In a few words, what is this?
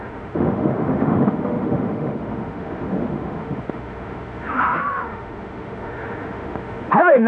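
horse hooves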